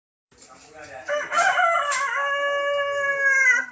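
A rooster crowing once: a few short rising notes lead into one long held note that sags slightly in pitch as it ends.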